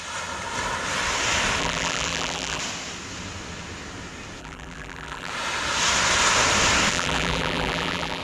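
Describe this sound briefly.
Sea waves washing in and receding.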